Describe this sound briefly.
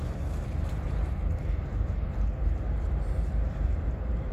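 Engines of the Blue Star Myconos car ferry running as it manoeuvres in harbour: a steady low drone with a faint constant hum above it.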